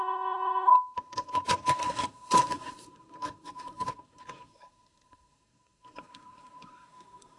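Steady high-pitched test tone of the kind played with television colour bars, cut off suddenly about a second in. Then come a few seconds of scattered clicks and crackles that grow fainter, with a few faint ticks near the end.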